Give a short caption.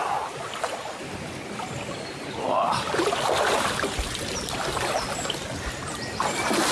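River water flowing and sloshing as a person wades in it.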